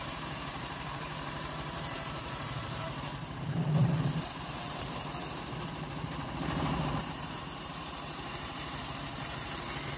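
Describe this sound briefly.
Homemade bandsaw mill running steadily while ripping teak timber lengthwise, the blade's sound changing during two stretches of the cut.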